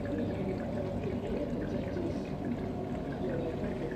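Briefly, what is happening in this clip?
Aquarium water trickling and bubbling steadily.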